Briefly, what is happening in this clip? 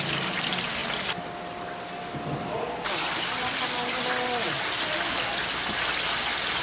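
Battered chicken frying in a vat of hot oil.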